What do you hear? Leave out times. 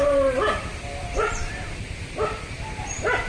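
Repeated whining animal calls.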